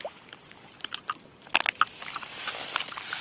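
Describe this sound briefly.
Water being squeezed from a soft plastic pouch through a Sawyer Squeeze filter into a plastic bottle. The pouch crinkles in irregular clicks and crackles.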